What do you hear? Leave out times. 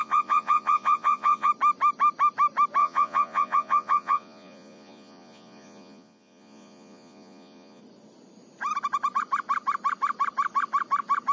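Zebra dove (perkutut) calling.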